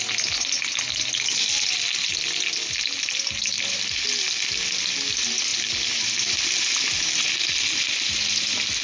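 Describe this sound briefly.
Chopped onions sizzling loudly in hot oil in a kadai, stirred now and then.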